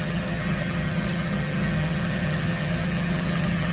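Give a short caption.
Walker zero-turn mower's engine running at a steady speed as the mower is driven on a test run, its hydrostatic drives freshly refilled with oil.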